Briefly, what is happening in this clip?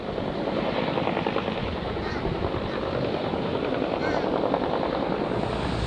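Helicopter noise.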